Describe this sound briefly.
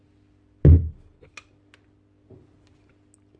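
Plastic and metal parts of a gas-powered fencing staple gun being taken apart by hand: scattered knocks, clicks and rattles of housing pieces and screws.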